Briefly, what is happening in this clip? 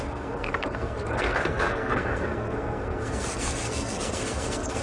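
Soap-filled steel wool pad scrubbed back and forth on the chrome front fender of a Jawa 350 motorcycle: a rough rubbing with a few light clicks.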